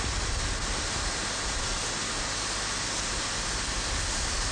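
Steady rushing noise of a moving passenger train heard out of an open carriage window: wind on the microphone over the low rumble of the train running along the track.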